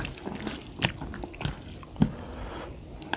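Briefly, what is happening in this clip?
Close-miked eating: a person chewing mouthfuls of rice and eggplant curry.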